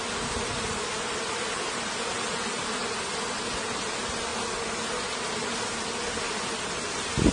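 Honeybees buzzing in a steady, dense mass hum, with a few low bumps near the end.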